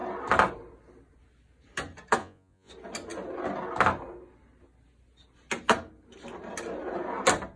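Steel pinball rolling on the playfield of an Avengers pinball machine: flipper clacks shoot it up toward the Black Panther shot, and it rolls back down, ending in a sharp knock. This happens three times: the shot fails to clear, and the rollback is what the player nudges the machine to save.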